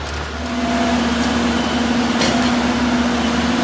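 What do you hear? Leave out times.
Diesel engines of railroad maintenance-of-way machines running steadily, with scattered light clicks.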